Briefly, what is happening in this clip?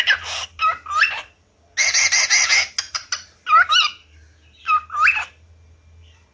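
Male cockatiel singing and calling.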